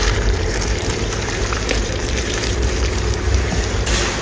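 Boiling water poured from a pot over fresh pea shoots in a bowl, over a steady hiss.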